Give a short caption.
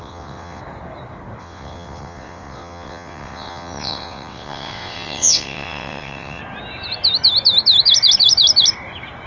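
Collarejo seedeater singing.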